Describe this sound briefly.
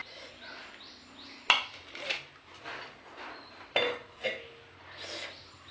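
Sharp clinks and clicks of a plate and grapes being handled while eating.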